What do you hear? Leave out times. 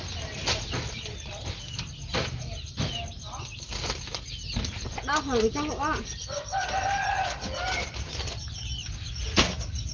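Towel rubbing and handling noise with many scattered sharp clicks and knocks.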